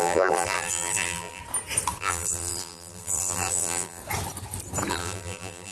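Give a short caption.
A dog barking.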